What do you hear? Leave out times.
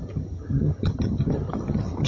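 Skis sliding and scraping over packed, groomed snow: a rough low rumble broken by many irregular clicks and knocks.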